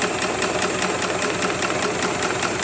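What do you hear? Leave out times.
HIGHTEX #7273PLK programmable automatic pattern sewing machine stitching a heavy camouflage military belt: the needle runs at a fast, steady rate of stitches, with a steady high-pitched whine over it.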